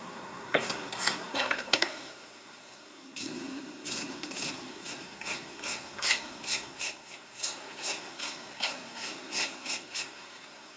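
Small metal putty knife scraping over water-based putty and painted wood, faint: a few strokes at first, then a run of short, quick scrapes about two a second as the putty is worked into a chip.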